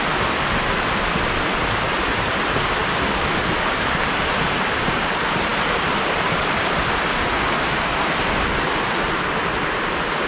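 Steady rush of flowing river water, an even hiss that eases off slightly near the end.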